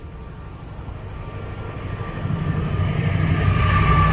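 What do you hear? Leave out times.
A container freight train running through the station, its wheels and wagons making a steady loud rumble and rattle on the rails.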